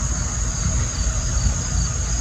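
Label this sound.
cricket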